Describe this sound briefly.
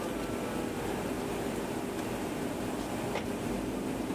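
Steady rush of airflow and engine drone inside a KC-135 Stratotanker's boom operator pod in flight, with two steady low hum tones throughout.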